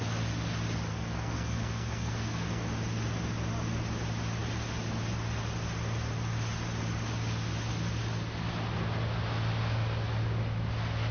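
Fishing boat's engine running steadily, a constant low drone, under the rushing hiss of water along the hull and wind on the microphone.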